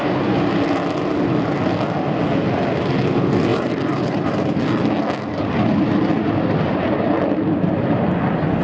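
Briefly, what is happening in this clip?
Fixed-wing aircraft engine noise, loud and continuous.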